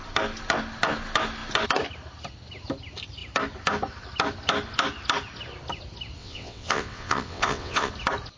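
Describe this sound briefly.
A metal chisel driven into a bamboo pole by blows from a wooden club, each blow making the hollow bamboo ring.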